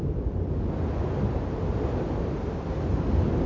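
Steady rushing wind with a low rumble beneath it.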